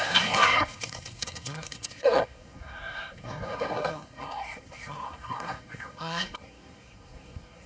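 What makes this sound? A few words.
goose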